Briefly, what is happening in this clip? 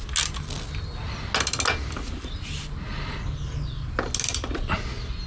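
Torque wrench on a motorcycle's rear axle nut: short runs of ratchet clicks as the nut is tightened.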